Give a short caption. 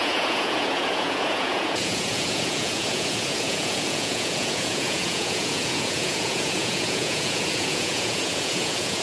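Waterfall: water pouring over rocks and splashing into a pool, a steady loud rushing noise.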